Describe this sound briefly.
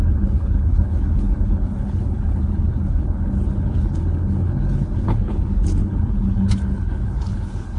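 Car road and engine noise heard from inside the cabin while driving.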